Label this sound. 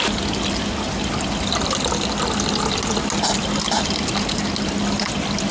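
water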